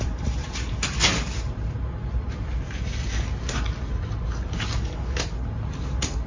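A few short, scratchy rustles, the loudest a brief scrape about a second in, over a steady low hum: an adhesive covering being peeled from a healing knee wound.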